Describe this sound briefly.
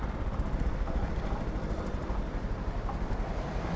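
Motor scooter's small engine running steadily while riding, over a low rush of wind and road noise.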